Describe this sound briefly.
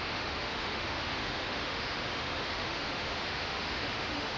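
Steady roar of heavy surf mixed with wind noise.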